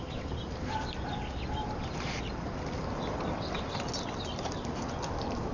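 A dog's claws clicking on patio tiles as it walks, then faint wet clicks as it picks up and mouths a piece of raw meat, with a low thump near the end.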